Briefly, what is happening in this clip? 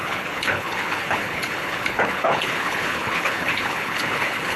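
Eating sounds: faint, irregular small clicks and smacks of food being picked from a steel plate by hand and chewed, over a steady low hiss.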